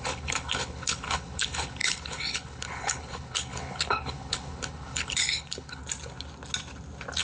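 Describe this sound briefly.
Eating at a table: irregular clicks and clinks of chopsticks and a spoon against bowls and plastic food trays, with chewing in between.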